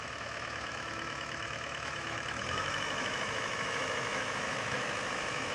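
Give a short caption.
Single-drum road roller's diesel engine running steadily at idle.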